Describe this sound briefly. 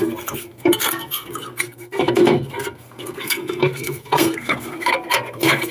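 Sheet-metal housing of a replacement furnace inducer fan assembly being handled and fitted against the furnace's vent panel: metal clattering, knocking and scraping.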